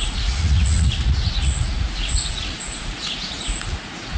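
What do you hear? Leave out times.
Wind buffeting the microphone in uneven gusts.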